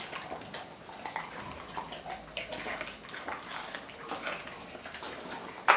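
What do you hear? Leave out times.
A pit bull, German shepherd and chow chow mix dog eating raw food from a glass bowl: steady wet chewing and licking.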